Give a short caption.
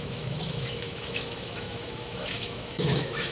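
Taro leaves and coconut milk simmering in a wok, with faint scattered bubble pops over a low steady hum.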